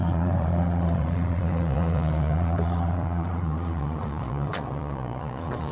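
Steady low hum of a boat motor running, easing off a little past the middle, with one sharp click near the end.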